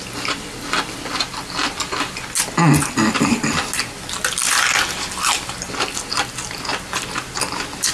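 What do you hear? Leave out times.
Close-up chewing and biting of crispy fried chicken.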